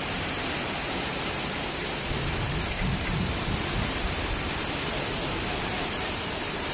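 Heavy rain pouring steadily, an even, loud hiss of drops on clay roof tiles and a wet concrete courtyard.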